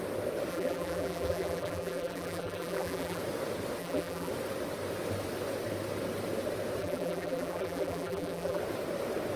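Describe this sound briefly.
Mountain stream flowing over rocks and small cascades.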